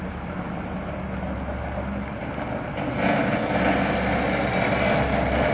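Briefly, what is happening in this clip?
Heavy-haul truck's diesel engine pulling a multi-axle lowboy trailer slowly past.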